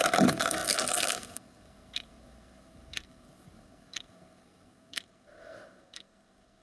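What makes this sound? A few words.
clock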